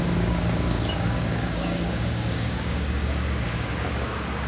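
Low, steady drone of a motor vehicle's engine running, easing off slightly near the end.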